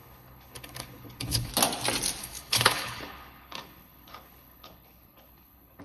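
A key turning in an apartment entry door's lock, with a run of metallic clicks and clacks as the bolts draw back. The loudest clacks come about one and a half and two and a half seconds in, followed by fainter clicks as the handle is worked and the door swings open.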